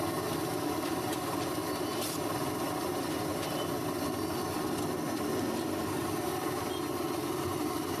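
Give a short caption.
Battered green chillies deep-frying in a kadai of hot oil over a gas burner: a steady sizzle and burner roar with a constant hum, broken by a few faint pops.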